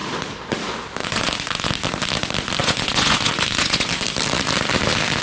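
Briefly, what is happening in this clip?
Pyrotechnics going off.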